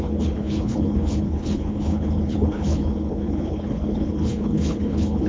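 Hand vegetable peeler scraping down a carrot in quick repeated strokes, about two or three short rasps a second.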